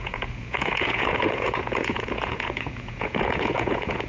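Plastic snack packet of Planters salted peanuts crinkling as it is handled and opened, an irregular run of crackles starting about half a second in.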